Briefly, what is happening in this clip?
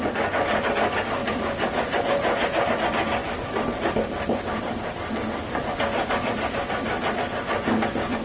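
Silvertip shaving brush working shaving lather over a face: a continuous wet, squishy swishing of quick brush strokes, with a few louder swishes now and then.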